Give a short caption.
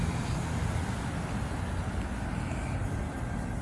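Steady city street traffic noise: a continuous low rumble of road vehicles and engines.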